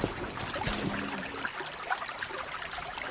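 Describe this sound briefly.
Shallow forest stream trickling steadily.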